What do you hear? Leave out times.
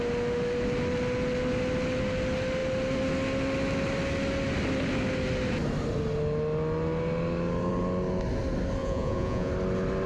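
Suzuki Hayabusa's inline-four engine running on the move, heard from the rider's seat over steady wind noise.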